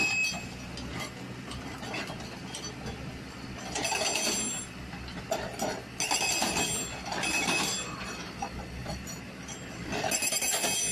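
Excavator-mounted FRD hydraulic rock breaker hammering rock in bursts of rapid blows, four times, with the excavator's engine running in the quieter gaps between bursts.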